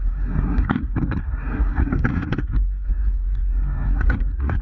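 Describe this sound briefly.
Wind buffeting the microphone of a camera riding on a moving rowing shell, over water rushing along the hull, with frequent short knocks and clicks from the boat's oars and fittings.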